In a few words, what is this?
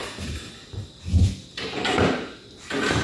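wooden board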